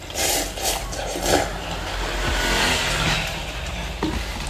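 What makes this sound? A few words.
noodle slurping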